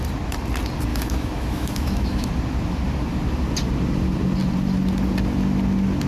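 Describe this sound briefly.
Plastic ice cream sandwich wrapper crinkling and tearing open by hand, a scatter of sharp crackles, over a steady low rumble of road traffic.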